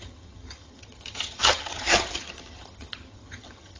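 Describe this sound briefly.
Panini Prizm Draft football card pack wrappers crinkling and tearing as the packs are handled and opened.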